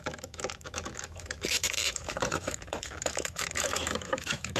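Small plastic Mega Bloks figure parts being handled and fitted back together: a run of quick, irregular clicks and scratches.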